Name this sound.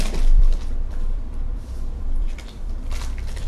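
card pack wrapper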